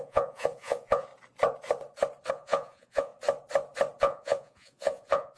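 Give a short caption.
Kitchen knife finely shredding cabbage on a wooden cutting board.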